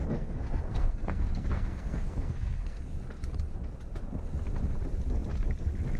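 Wind buffeting a helmet-mounted camera microphone during a fast mountain bike descent on a dirt forest trail, with the tyres rumbling over the ground and frequent small knocks and rattles from the bike.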